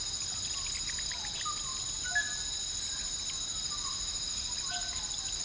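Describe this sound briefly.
Night-time forest insect chorus: a steady, high, layered trilling of crickets, with many short chirping calls from other animals scattered through it and an occasional faint tick.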